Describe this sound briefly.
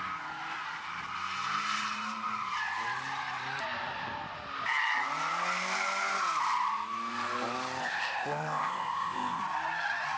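Cars drifting: engines revving up and down over and over while the rear tyres squeal and screech as they slide.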